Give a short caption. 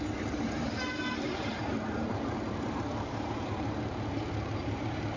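ALCO diesel locomotive engine working hard under load: a loud, steady throb as it pulls its train, while it puts out heavy black exhaust smoke.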